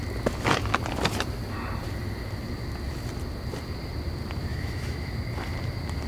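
Night insects trilling steadily at two high pitches, with a few rustling footsteps in the first second and a half.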